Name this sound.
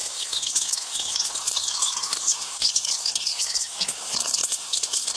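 children screaming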